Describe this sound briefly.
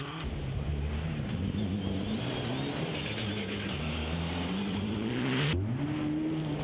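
Rally cars driven hard on gravel stages, one after another. Their engines rev up and drop repeatedly through gear changes and corners as they pass, with tyre and gravel noise. The sound cuts abruptly from one car to the next several times.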